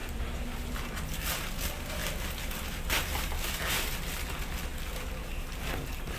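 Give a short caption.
Plastic bags and paper wrapping crinkling and rustling in irregular bursts as they are pulled and torn away by hand, with a few sharper crackles.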